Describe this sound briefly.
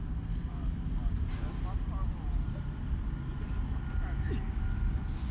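Steady low outdoor rumble with faint distant voices.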